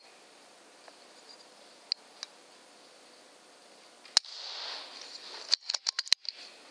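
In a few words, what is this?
air rifle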